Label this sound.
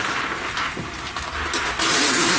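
jacket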